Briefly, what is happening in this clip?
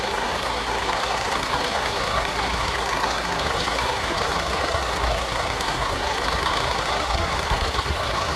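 A motor vehicle engine running steadily.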